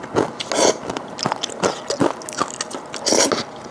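Close-up wet mouth sounds of a person eating saucy instant noodles: chewing and short slurps in an irregular run, with a longer, louder slurp about three and a half seconds in.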